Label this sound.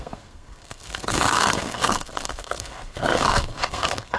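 frying food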